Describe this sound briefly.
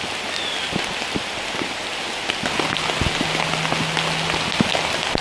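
Steady rainfall, with individual drops striking close by as sharp ticks.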